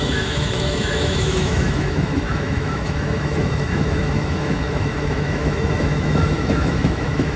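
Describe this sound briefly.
Amtrak Avelia Liberty (Acela 2) high-speed trainset passing, a steady rumble and rush of wheels on rail as its coaches go by.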